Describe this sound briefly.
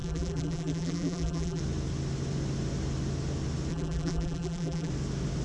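Helicopter in steady flight: a loud, even drone of rotor and engine, with a strong low hum that does not change.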